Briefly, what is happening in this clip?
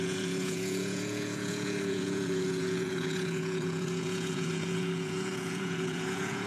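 Mud truck's engine running hard at high, steady revs as the truck churns through a mud pit, with brief rev blips now and then.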